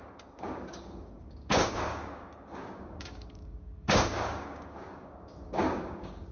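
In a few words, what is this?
pistol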